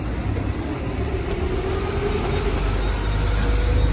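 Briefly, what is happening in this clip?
A motor vehicle's low rumble, growing steadily louder, with a faint hum.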